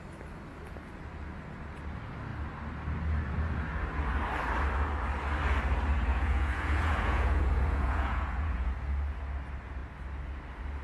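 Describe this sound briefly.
Street traffic: a vehicle passes close.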